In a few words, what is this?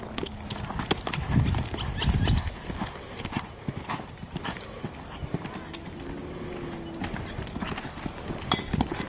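horse hooves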